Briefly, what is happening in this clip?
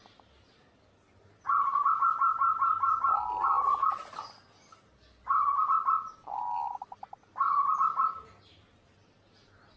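Zebra doves cooing.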